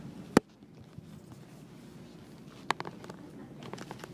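Two sharp clicks about two and a half seconds apart, the first the louder, followed by a few fainter ticks over low room noise.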